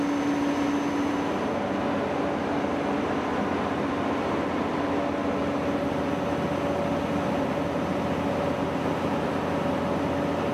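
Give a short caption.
Volvo TAD1363VE inline-six diesel engine of a 240 kW generator set running steadily with a constant whine.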